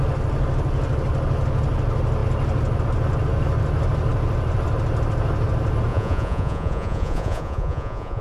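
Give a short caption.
Semi truck's diesel engine droning steadily at highway speed, with road noise.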